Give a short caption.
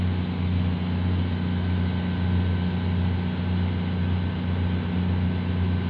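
Boat engine running steadily, a deep, even drone.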